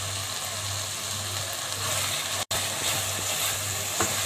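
Onion-tomato masala paste sizzling as it fries in oil in a non-stick pan, stirred with a silicone spatula; the oil has not yet separated from the masala, so it is still cooking down. The sound cuts out briefly just under three seconds in.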